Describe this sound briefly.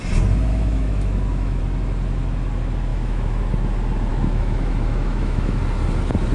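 Subaru Impreza WRX STI A-Line's turbocharged flat-four (boxer) engine being started, heard from inside the cabin: a brief crank.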